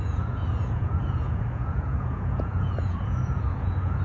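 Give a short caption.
A frog hidden in a gap between beams calls steadily.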